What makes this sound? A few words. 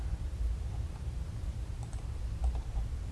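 computer mouse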